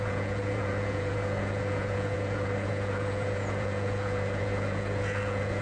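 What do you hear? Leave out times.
Hoover Dynamic Next front-loading washing machine on a hot wash, its drum turning and tumbling wet laundry with a steady motor hum.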